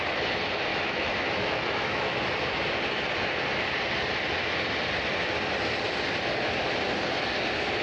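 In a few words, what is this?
airliner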